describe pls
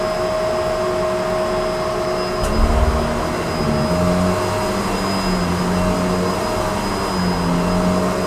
Sound effects > Objects / House appliances
MACHAppl-Blue Snowball Microphone Vacuum Cleaner, On, Running, Vacuuming, Off Nicholas Judy TDC
A vacuum cleaner turns on, running, vacuuming and turns off.
Blue-brand, Blue-Snowball, run, turn-off, turn-on, vacuum